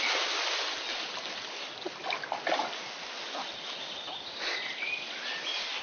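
Waterside outdoor ambience: a steady hiss, a few short high bird chirps, and a cluster of small splashes and pops about halfway through, from fish taking floating dog biscuits at the surface.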